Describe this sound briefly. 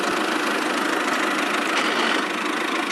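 Steady engine-like running sound for a toy tractor, an even mechanical drone with no change in speed.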